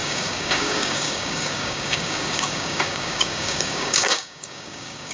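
Small clicks and soft rustles of hands handling arctic fox hair and fly-tying tools at the vise, with a sharp double click about four seconds in.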